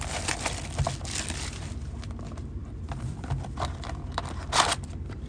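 Clear plastic shrink wrap being torn and crinkled off a cardboard box of trading cards, in irregular crackles, with louder crinkles about one and a half seconds in and again near five seconds.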